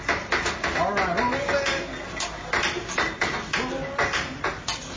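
Metal spatula clanking and tapping on a steel teppanyaki griddle in sharp, irregular strikes, two or three a second, with people talking behind.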